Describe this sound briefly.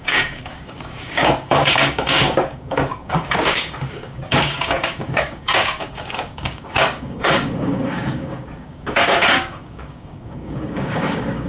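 Irregular clicks, taps and scrapes of an Upper Deck Premier hockey card box being handled and opened by hand.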